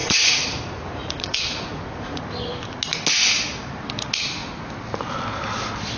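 Stainless Smith & Wesson 686-3 .357 Magnum revolver dry-fired in double action: sharp metallic clicks of the cylinder turning and locking and the hammer falling. The clicks come in two quick groups of three about three seconds apart, each followed by a single click about a second later.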